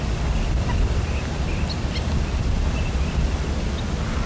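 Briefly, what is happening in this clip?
Low wind rumble on the microphone.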